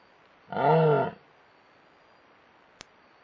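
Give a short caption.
Jaguar calling.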